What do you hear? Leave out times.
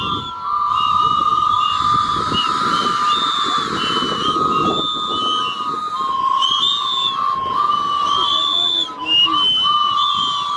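A group of people blowing small wooden train whistles all at once: a dense, steady din of overlapping chord-like toots of many lengths, with breathy hiss.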